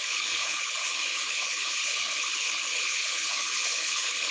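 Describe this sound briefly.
Squid pieces sizzling as they fry in oil in a nonstick pan.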